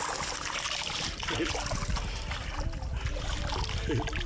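Fast, muddy creek water rushing and sloshing close to the microphone, with a steady low rumble.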